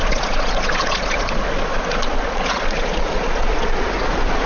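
Shallow creek running over rocks, with small splashes and sloshes as something is rinsed in the water by hand.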